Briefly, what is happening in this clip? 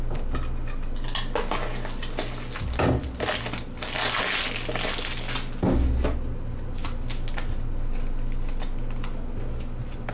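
Plastic trading-card packaging being crinkled and handled, with scattered small clicks and rustles.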